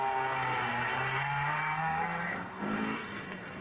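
Rally car engine held at high revs on a loose gravel stage, its note fairly steady with a slight waver, then fading; a second, lower engine note comes in briefly near the end.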